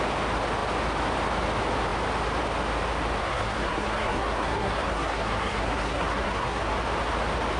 杉福生態園區, Hsiao Liouciou Island - the waves
Waterfront Park, sound of the waves
Zoom H2n MS +XY
Pingtung County, Liuqiu Township, 肚仔坪路2號, November 2014